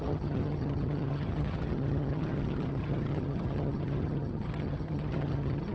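Wind buffeting the microphone of a camera on a moving rider: a loud, steady, low rushing noise that eases for a moment just after the start.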